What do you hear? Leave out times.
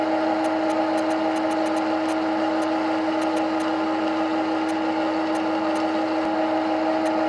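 CNC lathe running: a steady pitched machine hum over an even hiss, with faint high clicks scattered through.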